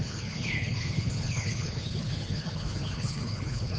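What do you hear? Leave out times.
Forest ambience.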